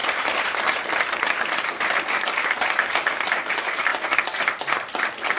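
A roomful of pupils and staff applauding: many hands clapping steadily.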